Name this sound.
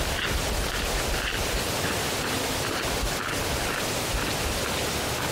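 footsteps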